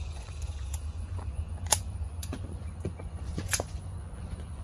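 Light metallic clicks of a Smith & Wesson Model 327 M&P R8 revolver being loaded and handled, the sharpest about two seconds in and another near the end, over a low steady rumble.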